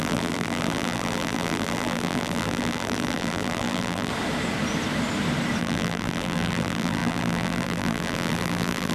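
DB class 112 electric locomotive at the head of a double-deck regional train, giving a steady drone with a faint high tone above it.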